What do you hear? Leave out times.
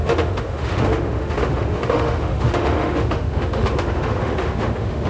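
An engineering train of long welded-rail wagons passing with a steady low rumble.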